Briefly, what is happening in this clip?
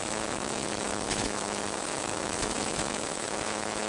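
Model airplane's motor and propeller running at a steady pitch, heard from the aircraft's onboard camera, dropping out briefly a few times.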